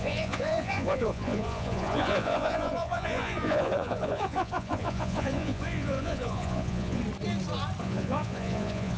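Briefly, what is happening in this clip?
Several voices talking over a steady low engine rumble, like motorcycle engines idling.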